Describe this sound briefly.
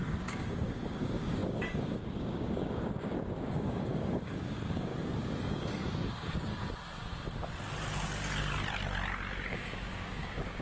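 Wind rumbling on a phone microphone carried on a moving bicycle, along with road noise.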